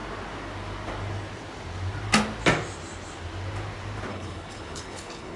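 A longbow shot: the string is released with a sharp snap and a brief low twang, and about a third of a second later comes a second sharp knock, the arrow striking the target.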